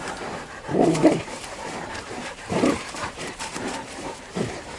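Hunting dogs worrying a caught wild boar: short whimpering calls three times, about a second in, near the middle and past four seconds, over scuffling in dry leaves.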